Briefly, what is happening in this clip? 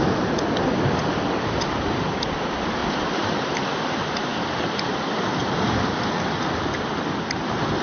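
Ocean surf washing and breaking against shore rocks, with wind buffeting the microphone.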